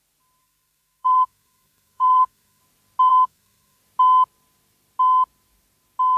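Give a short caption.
Countdown leader beeps.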